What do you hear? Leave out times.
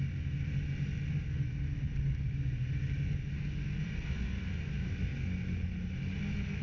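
Snowmobile engine running at steady trail speed, heard from on board the moving sled, its pitch shifting slightly now and then as the throttle changes, with track and wind noise.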